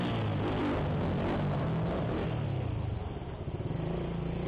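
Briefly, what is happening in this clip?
Keeway Cafe Racer 152's single-cylinder engine under way.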